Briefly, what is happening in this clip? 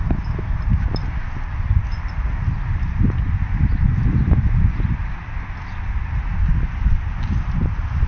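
Footsteps of a person walking on grass, a steady run of soft thuds, over a constant outdoor hiss.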